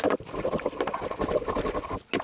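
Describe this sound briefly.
Parmesan being grated on a flat handheld steel grater over a plastic bowl: repeated scraping strokes.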